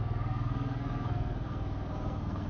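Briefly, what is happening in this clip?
Wind buffeting the microphone of a camera on a moving touring bicycle, with road rumble underneath.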